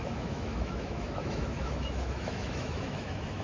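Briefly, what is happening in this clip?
Busy city street traffic: a steady rumble of engines and tyres.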